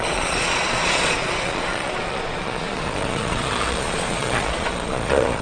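Waggon Union GT8 high-floor articulated tram rolling along the track toward the listener, a steady running rumble that grows heavier near the end. About half a second in comes a brief high hiss with faint thin high tones over it.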